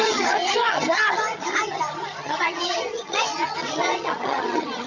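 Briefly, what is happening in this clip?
Many children shouting and calling out at once, their voices overlapping throughout.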